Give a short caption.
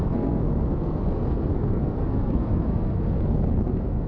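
Motorcycle riding at highway speed, heard as a loud, steady rush of wind and road noise with no clear engine note.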